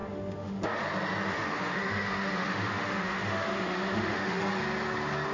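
Electric mixer grinder with a stainless-steel jar switched on about half a second in, its motor running at full speed with a steady high whine.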